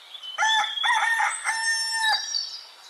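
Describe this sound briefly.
A rooster crows.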